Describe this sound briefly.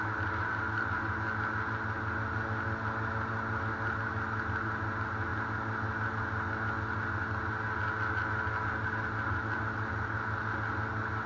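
Airboat's engine and air propeller running steadily at cruising speed while the boat skims across shallow water, loud and unchanging in pitch.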